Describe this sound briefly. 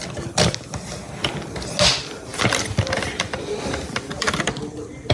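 A cat scrambling in and against a cardboard box on a wooden floor: irregular clicks, scratches and rustles of claws and body on cardboard.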